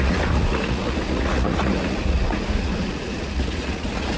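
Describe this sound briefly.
Mountain bike riding down a dirt trail.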